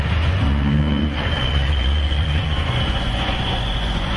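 Heavy truck engine running close by, a steady low rumble. A thin steady high whine comes in about one and a half seconds in.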